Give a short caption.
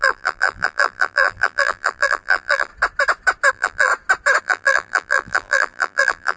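Caged chukar partridge hen calling.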